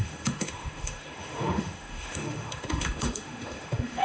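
Computer keyboard being typed on: a string of irregular, fairly quiet key clicks as a short line of text is entered.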